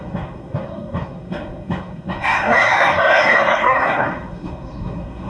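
An animal call in the background: one long cry of about two seconds, falling in pitch toward its end, after a few faint ticks.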